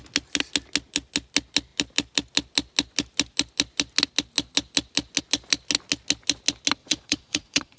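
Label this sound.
hammer and chisel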